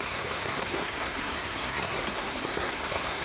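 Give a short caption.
Steady rain falling on the leaves of an eggplant (brinjal) plant: an even hiss made up of many small drop impacts, unchanging throughout.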